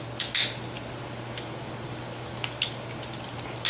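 Scattered sharp clicks and snaps of someone eating king crab legs, the loudest about half a second in, over a steady low hum.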